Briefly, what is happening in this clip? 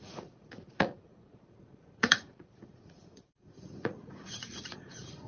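Small plastic and wooden parts being handled and fitted on a PVC-pipe slingshot: irregular light clicks and taps.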